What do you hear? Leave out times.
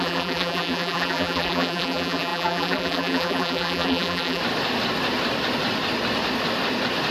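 Heidelberg SORMZ two-colour sheet-fed offset press running steadily while printing, an even, unbroken machine noise at a constant level.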